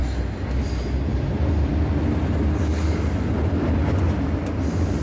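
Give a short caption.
Inside an MTR M-Train subway car: a steady hum while the train stands at the platform.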